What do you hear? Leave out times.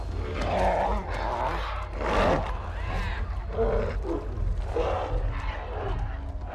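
A troop of baboon-like monkey mutts calling from the trees in a string of overlapping hoots and cries that rise and fall in pitch, over a low steady rumble.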